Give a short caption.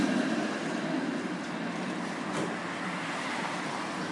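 City street traffic with a Bombardier Flexity Outlook low-floor streetcar passing on its rails.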